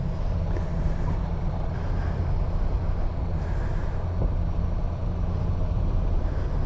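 Motorcycle riding at a steady pace, its engine running under a rumble of wind and road noise.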